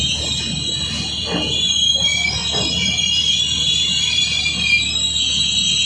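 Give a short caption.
Passenger train slowing into a station, its brakes giving a high-pitched squeal of several wavering tones over a low running rumble.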